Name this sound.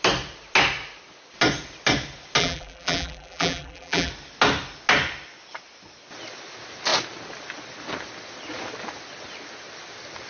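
hammer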